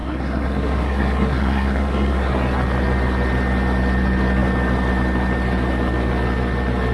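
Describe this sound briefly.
Vittorazi Atom 80 single-cylinder two-stroke paramotor engine and propeller running at a steady cruise throttle in flight, with wind rushing past.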